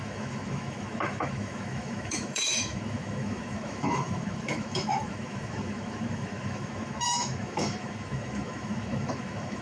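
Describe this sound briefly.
Cooking utensils clinking and knocking against a frying pan and a small container while a thick tomato sauce is stirred: scattered clinks.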